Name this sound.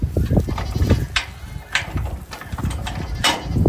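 goat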